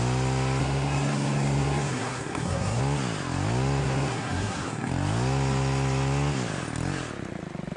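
Gas-powered pole saw on an extended shaft, cutting tree branches overhead. Its small two-stroke engine revs to full throttle and holds, is blipped up and down three times, holds full throttle again, then drops back to idle about six and a half seconds in.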